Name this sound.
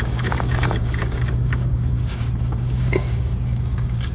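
copper tubing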